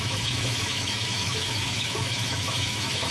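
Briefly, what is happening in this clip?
Water running steadily from a bathroom sink tap, an even hiss with a low hum under it.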